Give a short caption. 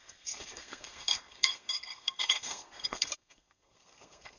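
Camping gear being handled and packed up.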